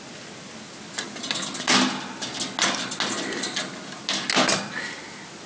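A budgerigar knocking and pecking at a toy in its cage: a faint, irregular run of sharp clicks and knocks, the loudest about two seconds in and a close pair near the end.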